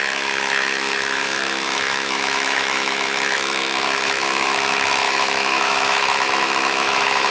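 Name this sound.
impact driver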